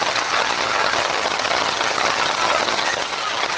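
Steady hiss of rain falling, with faint shouting voices in the distance now and then.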